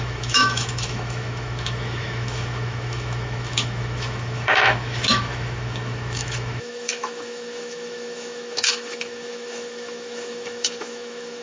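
Scattered clicks, taps and rustles as old cloth-insulated lamp wires are handled and tugged inside a metal lamp base. The loudest knock comes about four and a half seconds in.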